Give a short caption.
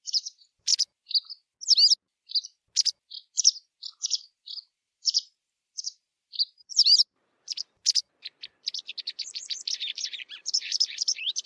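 White wagtail calling.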